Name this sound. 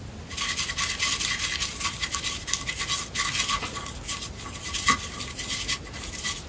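paintbrush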